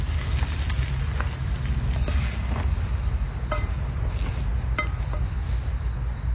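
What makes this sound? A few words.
sizzling food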